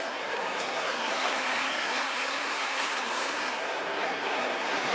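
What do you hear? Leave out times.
Sea waves breaking and washing over rocks and a sandy beach, a steady hiss of surf.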